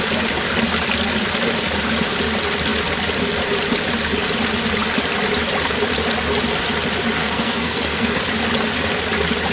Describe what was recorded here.
Nach einem starken Regen läuft das Wasser vom Parkplatz am Bahnhof Porz in einen Gully. / After a heavy rain the water runs from the parking lot at the train station Porz in a gully.